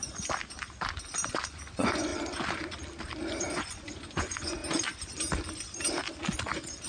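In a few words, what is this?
footsteps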